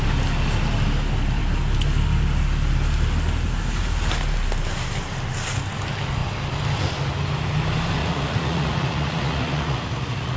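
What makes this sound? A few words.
truck engine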